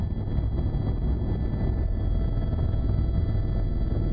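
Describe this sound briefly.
Tour helicopter's engine and rotor running steadily, heard from inside the cabin: a loud, even rumble with a steady high whine on top.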